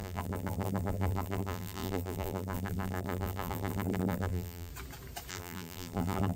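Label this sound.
paintbrush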